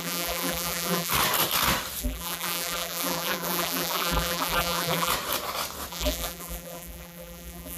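Serrated bread knife sawing through a soft bread roll with a thin crust: a quick run of faint rasping strokes that dies away about five and a half seconds in.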